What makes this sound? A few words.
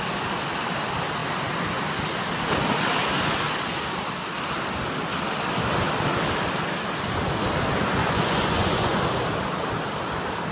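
ocean waves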